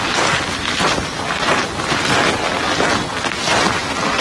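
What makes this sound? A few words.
footsteps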